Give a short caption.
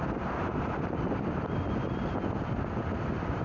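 Wind buffeting the microphone of a moving car, mixed with tyre and road noise at highway speed.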